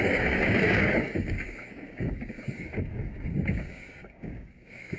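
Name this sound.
fire hose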